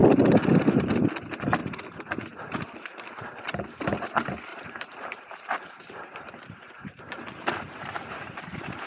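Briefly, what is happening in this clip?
Mountain bike clattering over a rough dirt trail: irregular sharp knocks and rattles from the bike on the bumps.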